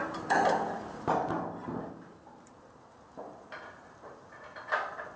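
Steel hand tool knocking against structural steel beams: a few sharp metallic clanks that ring briefly. The loudest comes about half a second in and another follows soon after, with lighter taps later.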